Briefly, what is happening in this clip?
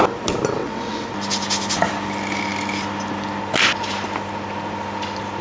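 Kitchen prep sounds of utensils and food on a wooden chopping board.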